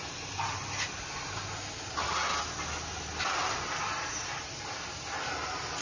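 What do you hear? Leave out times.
Steady background hiss with a few scattered knocks and scuffs of things being handled.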